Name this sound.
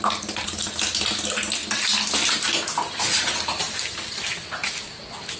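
water tap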